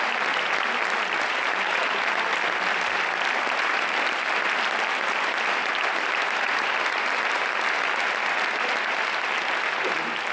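Theatre audience applauding: dense, steady clapping from many hands that starts to die away near the end.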